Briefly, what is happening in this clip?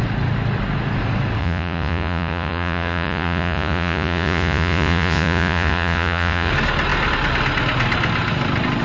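Motor vehicle engine running steadily under continuous road noise, heard from on board.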